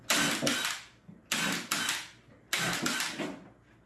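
Cordless drill driving screws into the wooden boards of a gate, in three bursts of about a second each with short pauses between.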